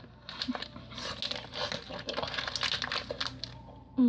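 A person chewing a big mouthful of Skittles with the lips closed: irregular wet clicks and crunches that start about half a second in.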